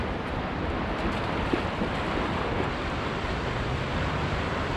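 Small sea waves breaking and washing up onto a sandy beach: a steady rush of surf.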